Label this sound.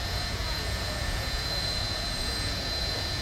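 sawmill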